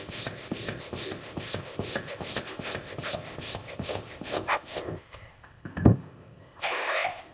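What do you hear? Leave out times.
Red latex balloon being inflated and handled.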